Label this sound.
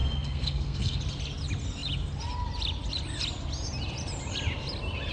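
bird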